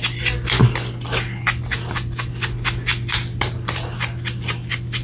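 Paper being worked by hand with a tool as its edges are distressed: a quick, irregular run of short, crisp scratches and clicks, several a second.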